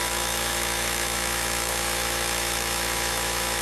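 Central Pneumatic 21-gallon, 2.5 hp single-stage air compressor running loud and steady as it pumps up an empty tank.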